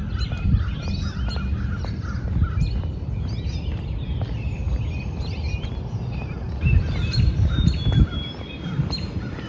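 Several songbirds chirping and singing in trees, with many short calls and one longer held note near the end, over the low thud of footsteps walking on a paved path.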